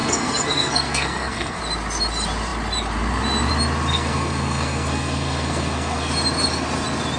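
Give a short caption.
LiuGong B160C crawler bulldozer's diesel engine running steadily under load as it pushes rock, with scattered clinks and rattles.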